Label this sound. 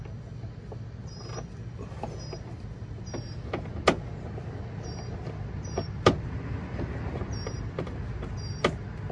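door trim panel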